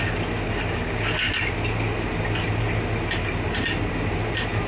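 A few soft clicks and rubs of rubber eyecups being worked onto a stereo microscope's eyepieces by hand, over a steady low hum.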